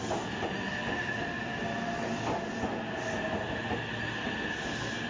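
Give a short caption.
JR West 227 series 'Red Wing' electric multiple unit pulling in and braking to a stop.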